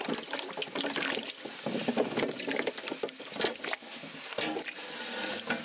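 Halved small potatoes pushed off an aluminium plate into a large aluminium pot of water, a quick irregular run of splashes and plops with knocks of potato on metal.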